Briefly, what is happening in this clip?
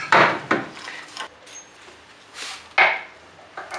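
Irregular metallic clanks, knocks and short scraping rattles as a car's front lower control arm is worked up into its mounts by hand.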